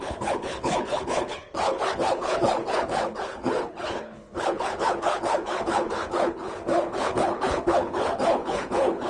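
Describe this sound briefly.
Hand saws cutting a block of white oak held in a vise, with rapid back-and-forth rasping strokes.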